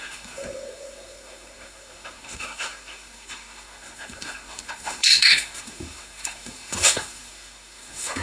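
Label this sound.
clicker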